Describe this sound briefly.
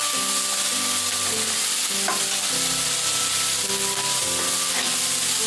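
Fried squid with onion and peppers sizzling in hot oil in a non-stick frying pan while being stirred with a spatula, with a few sharp clicks of the spatula on the pan.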